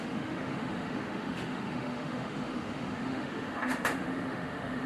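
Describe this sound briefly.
Metal kottu blades chopping paratha on a flat griddle.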